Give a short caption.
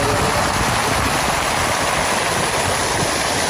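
Outdoor fountain running: many water jets arcing up and splashing down into a round basin, a steady rushing splash. Irregular low rumbles sit underneath.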